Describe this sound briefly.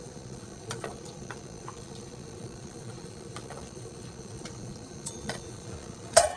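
Pots, pans and utensils clinking and scraping while food cooks on a two-burner camp stove, over a steady sizzle.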